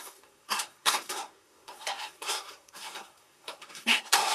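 Plastic cotton swabs rattling and clicking in a clear plastic cotton-swab container as it is shaken and knocked about, in several short bursts of clatter.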